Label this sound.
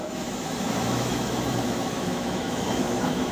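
aircraft pushback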